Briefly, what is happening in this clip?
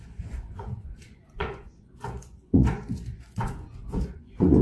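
A string of irregular knocks and clatters, with a few short low voice sounds in between.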